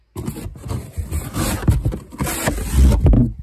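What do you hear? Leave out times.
Cardboard boxes and books being shifted and handled close up: a short scrape.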